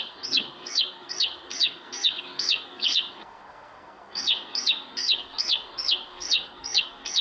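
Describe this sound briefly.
Baby chick peeping.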